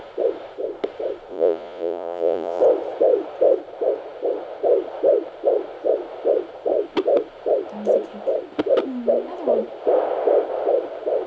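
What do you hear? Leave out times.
Fetal heartbeat at 23 weeks played through a handheld fetal Doppler's speaker.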